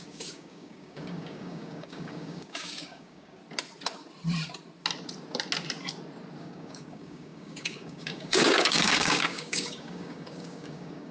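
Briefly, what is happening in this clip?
A plastic ruler and a felt-tip marker handled on paper: scattered clicks and taps.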